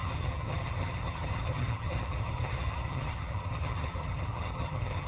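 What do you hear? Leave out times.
Motorcycle engine running steadily while being ridden, with a continuous low rumble of wind and road noise on the camera's microphone.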